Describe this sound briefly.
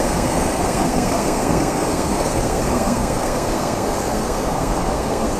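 Steady rushing of the Schießentümpel waterfall and the Black Ernz river below it, a dense even wash of water noise.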